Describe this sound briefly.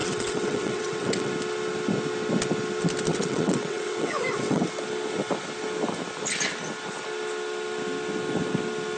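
Light metal clinks and taps from a stainless exhaust pipe and its V-band clamp being handled and fitted to the exhaust headers.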